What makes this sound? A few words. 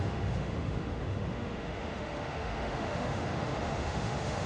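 noise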